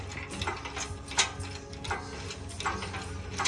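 Sharp metallic clicks and clanks, irregular, about two a second, from a hydraulic engine hoist being worked while its chain carries an engine and transmission, over a steady low hum.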